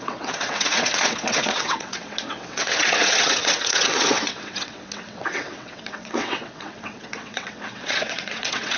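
Eating sounds: bites into a whole raw tomato and a shawarma, with chewing and crinkling of the shawarma's paper wrapper. The loudest stretches come about half a second in and again from about two and a half to four seconds in; after that there are only fainter scattered clicks.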